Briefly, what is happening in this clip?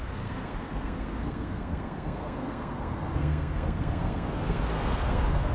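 Wind buffeting the microphone over a steady rumble of road traffic.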